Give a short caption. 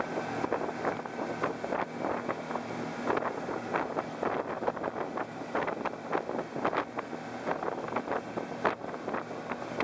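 Twin outboard motors running at speed, with the wake's water rushing and splashing hard behind the boat and wind buffeting the microphone.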